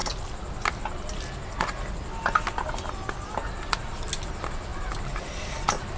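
Eating by hand from steel plates: scattered light clicks and taps of fingers, rice and steel bowls against the plates, over a low steady background hum.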